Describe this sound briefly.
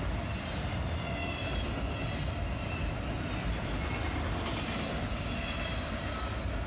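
Double-stack intermodal well cars rolling past at speed: a steady loud rumble of steel wheels on rail, with many short, high wheel squeals and occasional knocks from the wheels over the rail.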